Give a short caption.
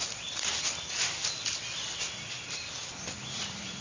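Shoes stepping and pressing down on loose soil and dry leaf litter, a run of irregular crunches. Small birds chirp now and then.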